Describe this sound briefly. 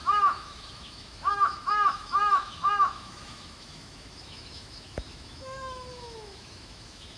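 Crow cawing in runs of four to six quick calls, four runs in all, over a faint steady high hiss.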